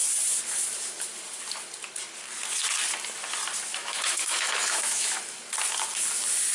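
Glossy pages of a paper sticker album being turned and pressed flat by hand: several crisp paper rustles, with a sharp snap about halfway through.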